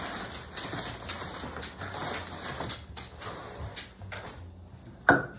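Dry rustling and crinkling of a Rice Krispies box and its inner liner bag as the cereal is tipped out into a wooden mortar, with small clicks throughout. A single sharp knock comes near the end.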